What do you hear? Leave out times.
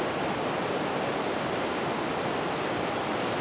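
Ocean surf breaking and washing up a sandy beach: a steady, unbroken rush of waves.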